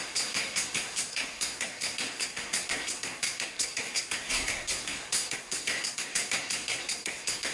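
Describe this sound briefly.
A flamingo's feet stepping on a hard floor as it marches about.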